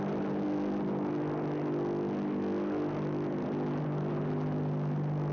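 Convair XFY-1's turboprop engine and contra-rotating propellers in level flight: a loud, steady droning hum with several held tones over a rushing noise.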